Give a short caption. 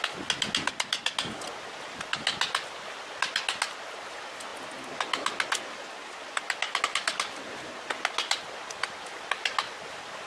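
Wooden carver's mallet tapping a chisel into the wood of a living tree trunk.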